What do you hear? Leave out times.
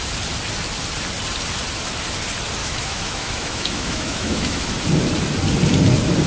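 Steady heavy rain hiss with thunder.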